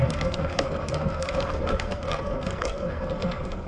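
Hard plastic wheels of a Big Wheel ride-on trike rolling fast over an asphalt path: a steady hum with a scatter of small clicks and ticks.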